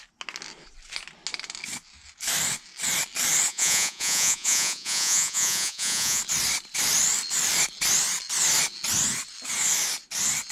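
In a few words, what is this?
hot-air blower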